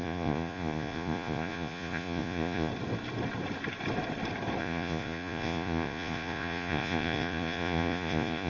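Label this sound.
bike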